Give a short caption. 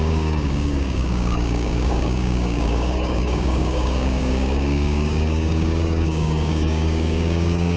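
Biland SA250 four-stroke single-cylinder kart engine under racing load, heard onboard. The revs rise and fall several times through the corners.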